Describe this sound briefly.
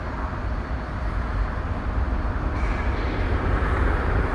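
Jet airliner on final approach to land, its engine noise a low rumble that grows steadily louder as it closes in.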